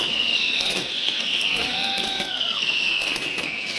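Fireworks going off at close range: a dense, continuous crackle of pops and bangs, overlaid with shrill whistles that slide down in pitch one after another.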